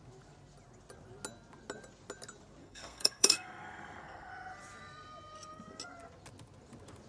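Two sharp knocks a little over three seconds in, followed by a drawn-out, wavering animal call lasting about two and a half seconds, over scattered light clicks.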